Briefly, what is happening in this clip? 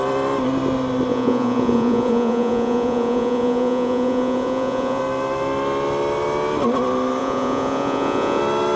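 Yamaha YZF-R6 inline-four engine through an Akrapovic megaphone slip-on exhaust, ridden under throttle.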